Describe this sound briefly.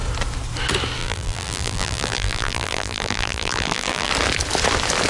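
Gloved hands rustling through dry Jerusalem artichoke stalks and tearing a clump of roots and tubers out of the soil, with scattered snaps and crackles.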